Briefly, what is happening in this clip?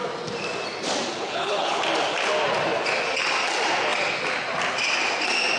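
A squash rally: the ball cracking off rackets and walls in quick irregular strikes, with short high squeaks of shoes on the court floor.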